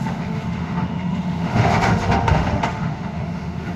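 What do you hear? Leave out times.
Tata Hitachi crawler excavator's diesel engine running steadily while it digs, with scattered metallic clanks and knocks of the bucket and tracks against rock and soil.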